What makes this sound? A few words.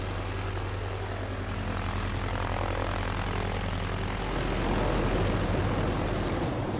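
propeller plane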